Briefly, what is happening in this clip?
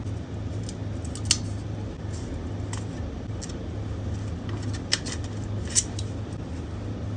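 Thin sheet-metal ring handled by hand: a few sharp metallic clicks and taps.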